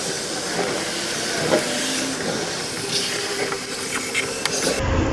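Black PVC electrical tape pulled off its roll and wound around a wire, giving a few faint crackles and a light knock over a steady hiss.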